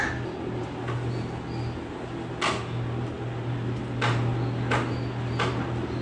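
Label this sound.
knife cutting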